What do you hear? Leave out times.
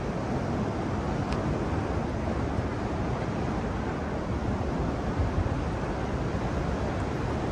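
Steady outdoor wind noise, a continuous even rush.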